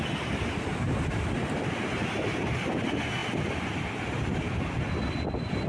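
Strong wind gusting on the microphone over rough, storm-driven surf breaking continuously.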